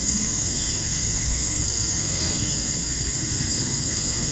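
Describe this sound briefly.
Insect chorus, a steady high-pitched trill.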